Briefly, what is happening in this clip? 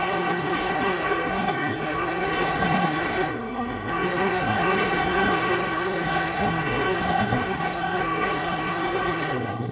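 Parrot Disco's electric motor and rear pusher propeller buzzing steadily.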